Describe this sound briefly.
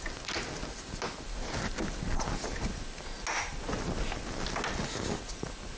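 Hands working a rubber coolant hose onto its fitting on the engine: scattered clicks, rubbing and scraping of rubber and metal, with light knocks.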